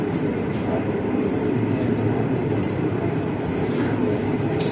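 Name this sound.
room noise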